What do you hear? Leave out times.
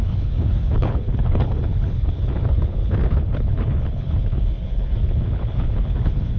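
Motorcycle on the move, heard through a microphone covered for waterproofing: a heavy, muffled low rumble over the engine's drone.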